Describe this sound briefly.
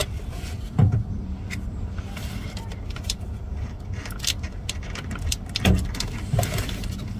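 Scattered clicks, knocks and rubbing from hands and tools working at a clutch slave cylinder's bleed nipple and quick-bleed connector, over a steady low rumble.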